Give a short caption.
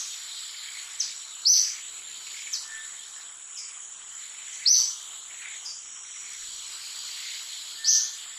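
Steady high insect drone in a forest.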